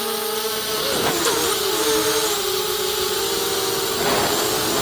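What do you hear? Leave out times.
Brushless motors and 5-inch props of a 260 mm FPV mini quad whining, picked up by its onboard camera.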